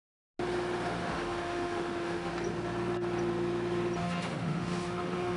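Kohler Command engine on a Bandit stump grinder running steadily, starting abruptly a little under half a second in after a moment of silence.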